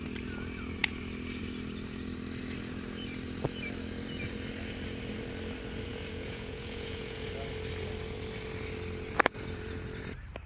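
A steady engine hum held at two low pitches, which stops shortly before the end. Several sharp knocks cut through it, the loudest about nine and a half seconds in.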